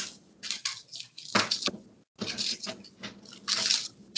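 Dry, papery outer skin being peeled off a red onion, crackling and rustling in irregular bursts. The sound drops out briefly about two seconds in.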